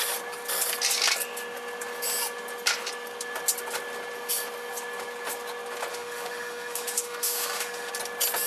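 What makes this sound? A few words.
machine hum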